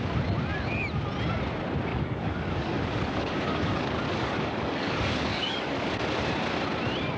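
Ocean surf breaking and washing in, with wind rumbling on the microphone, making a steady noise throughout. A few faint distant shouts are heard over it.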